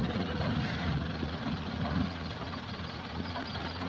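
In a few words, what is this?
dump truck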